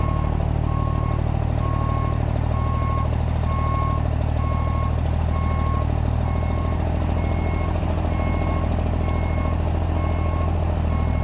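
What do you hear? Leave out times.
Unmuffled diesel truck engine running steadily while the rig backs up.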